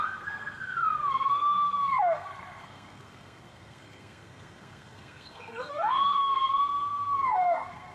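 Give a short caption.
Female coyote howls: four long drawn-out calls, each sliding up in pitch, holding.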